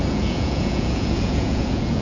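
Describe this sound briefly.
Steady loud mechanical rumble of running machinery, with a few faint clicks.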